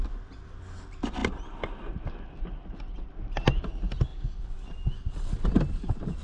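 Shovel blade chopping down into soil and scraping on gravel in several irregular strokes, cutting a garden-bed edge.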